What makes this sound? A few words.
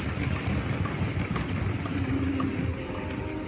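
toy train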